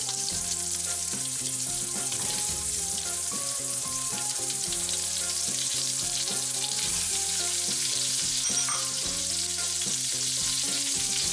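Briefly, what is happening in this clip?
Chopped carrot, onion and celeriac sizzling in hot fat in a stainless steel pot, steady throughout, while a spoon stirs them.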